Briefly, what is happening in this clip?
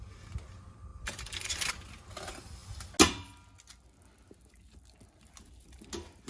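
Kitchen handling noises from a stainless steamer basket and tongs.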